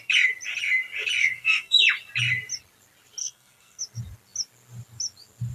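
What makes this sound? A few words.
house sparrow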